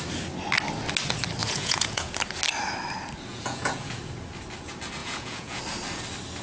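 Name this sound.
whiteboard marker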